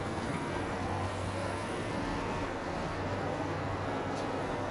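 Steady engine and road noise inside a bus cab at motorway speed. Right at the end a horn starts to sound with a wavering tone.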